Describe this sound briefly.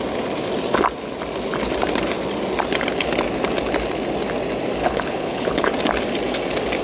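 Water at a rolling boil in a small aluminium camping pot on a camp stove: steady bubbling and hiss, with scattered sharp ticks and taps as a thin metal skewer pokes the potatoes and eggs and knocks the pot.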